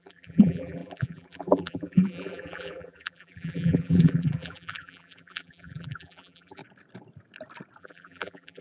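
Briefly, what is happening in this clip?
Underwater audio from a snorkeler's camera: muffled water sloshing and gurgling in irregular low surges, over a faint steady hiss with scattered small crackles.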